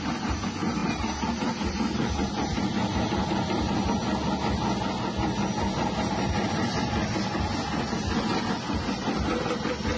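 Electric chip-slicing machine running steadily, its 180-watt motor spinning the cutter while produce is pressed down the feed tubes and sliced.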